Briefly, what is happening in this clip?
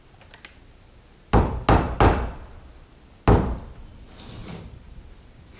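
Hammer striking wooden trim against the greenhouse's wood framing.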